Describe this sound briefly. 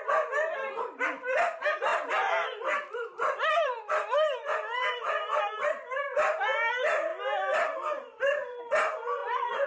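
Two huskies howling together: overlapping, wavering howls that go on almost without a break, with short yips mixed in.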